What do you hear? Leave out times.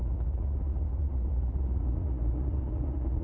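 Steady road and engine rumble inside a car at highway speed.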